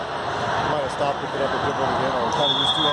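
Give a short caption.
Youth basketball game sound: a basketball bouncing on the court over a steady hubbub of many voices from players and spectators across a crowded hall.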